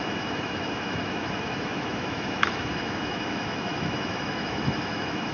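Distant Norfolk Southern diesel locomotives running as they move slowly along the track: a steady low rumble and hiss. A single short, sharp click sounds about two and a half seconds in.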